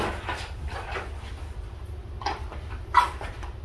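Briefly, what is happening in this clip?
Handling noises as a wetsuit and clothes are hung up to dry: light rustling of fabric with a few soft clicks and knocks, over a low steady hum.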